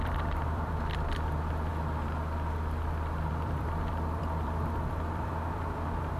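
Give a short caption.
Convertible car driving, with a steady low engine hum and road noise.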